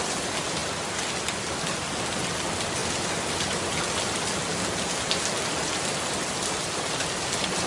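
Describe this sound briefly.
Steady rain falling, with an occasional single drop landing a little louder.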